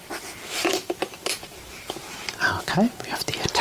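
Hands handling a hardcover notebook with a metal clasp: a few sharp clicks and taps about a second in. A soft, whispery voice comes in near the end.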